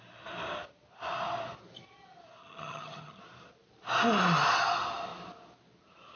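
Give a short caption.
A woman yawning: a few deep breaths.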